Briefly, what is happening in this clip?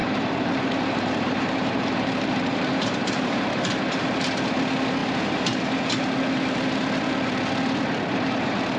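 John Deere 3025E compact tractor's three-cylinder diesel engine running steadily at constant speed, turning a rotary cutter (brush hog).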